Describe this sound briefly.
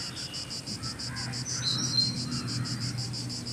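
Forest ambience.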